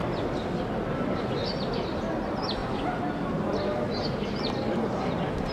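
Small birds chirping: short falling notes, irregularly every half second to a second, over steady background noise.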